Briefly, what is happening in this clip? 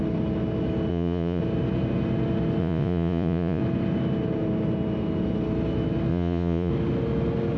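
MAN NL 273 T3 LPG city bus's gas engine running under way, its tone sliding slowly up and down.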